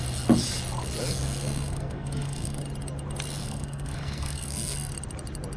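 Daiwa Revelry 2500 spinning reel being wound steadily, a low, even mechanical whirr from its gears as line is retrieved.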